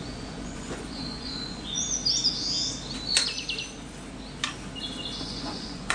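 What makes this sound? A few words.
bird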